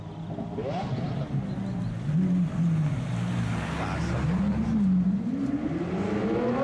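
Supercar engine running off a steady low note, blipped up in pitch twice, then revving higher and higher near the end as a car accelerates closer.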